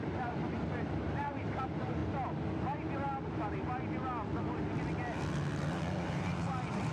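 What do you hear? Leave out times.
A massed field of hundreds of off-road motorcycles (enduro and motocross bikes) racing at full throttle: a dense, continuous drone of many engines at once, their pitches constantly rising and falling as riders shift and rev.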